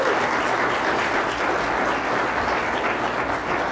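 Church congregation applauding: many hands clapping together at a steady level.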